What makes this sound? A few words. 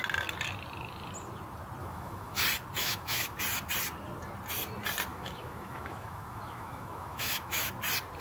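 spray can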